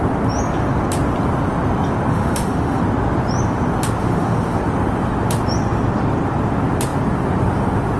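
Male sunbird calling: a sharp, high click-like note about every second and a half, with fainter thin high notes between, over a steady rumble of traffic.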